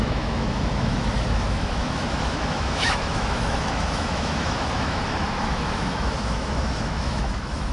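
Steady rushing noise of wind and road on the microphone during a city bicycle ride past traffic, with one sharp click about three seconds in.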